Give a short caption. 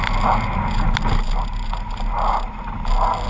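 Polaris RZR 800 side-by-side's twin-cylinder four-stroke engine running under way, its note holding steady with small shifts in pitch now and then, heard from the hood with wind noise. Scattered sharp knocks and rattles from the chassis as it drives over snow.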